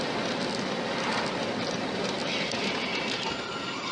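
Steady road, tyre and wind noise inside a car moving at highway speed, as picked up by a dashcam.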